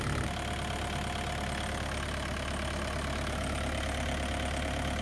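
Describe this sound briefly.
Kubota four-cylinder diesel engine of a Bobcat 331G mini excavator idling steadily, heard up close at the open engine bay.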